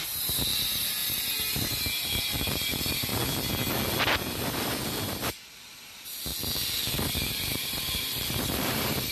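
Handheld angle grinder with a cut-off disc cutting through perforated steel cable tray: a steady high whine over a dense rasping of the disc biting the metal. The cut drops away for under a second about five and a half seconds in, then resumes.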